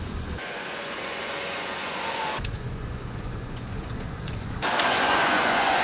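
Car driving slowly, its engine and tyre noise heard partly from inside the cabin as a low rumble and partly from outside as it rolls past, with abrupt changes in sound at the edits.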